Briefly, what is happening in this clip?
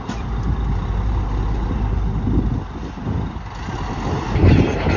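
Heavy diesel construction machinery working.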